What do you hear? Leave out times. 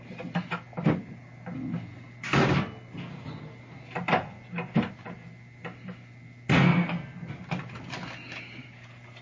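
Irregular knocks, clicks and scrapes of a pinball back glass in its trim being handled and worked down into the backbox.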